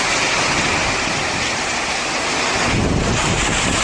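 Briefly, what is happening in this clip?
Hurricane wind and heavy rain blowing through palm trees, a loud steady rush of wind and rain.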